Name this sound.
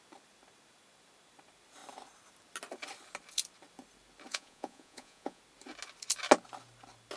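wooden sticks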